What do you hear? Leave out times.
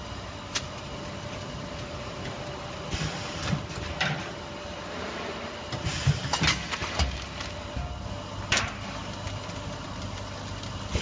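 Vertical form-fill-seal bagging machine running.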